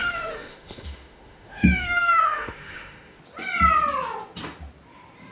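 Kitten meowing three times, each call falling in pitch, asking to be let in through a closed window.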